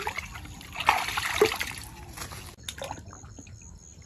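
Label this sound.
fish splash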